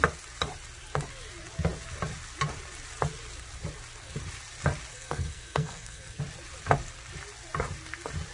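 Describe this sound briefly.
Sliced onions and garlic sizzling in canola oil in a nonstick frying pan, stirred with a wooden spatula that knocks and scrapes against the pan in frequent, irregular strokes over a steady frying hiss.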